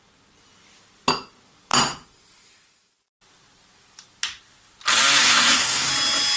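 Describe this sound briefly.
Two sharp hammer blows on a centre punch marking a thick aluminium plate.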